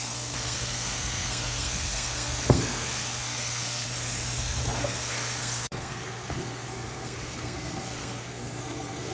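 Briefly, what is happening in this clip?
Steady hissing rush of water spraying onto a rug.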